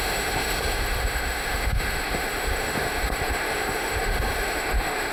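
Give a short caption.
Muffled underwater stream noise.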